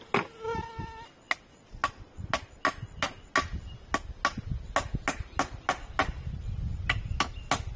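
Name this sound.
wood chopping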